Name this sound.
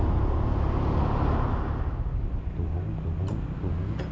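motorbike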